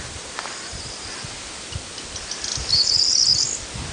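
A small bird singing a buzzy, jangling trill twice, briefly at the start and again for about a second near the end, over low rumbling puffs of wind on the microphone.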